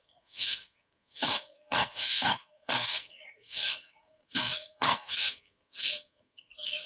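A cow grazing, tearing off mouthfuls of grass and leaves: about eleven short rustling rips, irregularly spaced, roughly one or two a second.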